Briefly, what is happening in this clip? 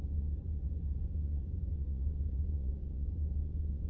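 Steady low engine rumble of a stopped vehicle, heard from inside the cab.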